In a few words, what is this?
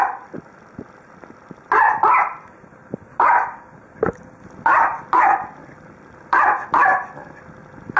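dog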